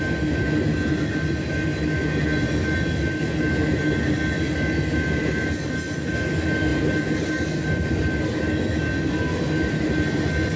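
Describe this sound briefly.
Empty BNSF coal cars rolling steadily past, their wheels rumbling and clattering over the rails, with a steady high-pitched tone running over the rumble.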